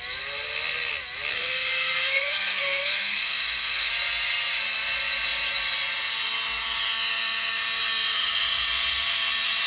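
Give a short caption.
Small brushed DC motor salvaged from a drill, spinning the magnet rotor of a washing-machine drain pump used as a generator.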